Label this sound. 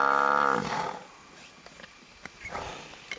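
buffalo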